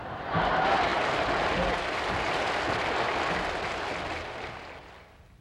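A large audience laughing and applauding at the punchline of a comedy routine. The sound swells about half a second in and fades away near the end.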